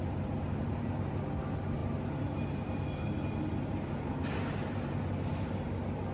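Steady low background rumble with a single sharp click just under four and a half seconds in.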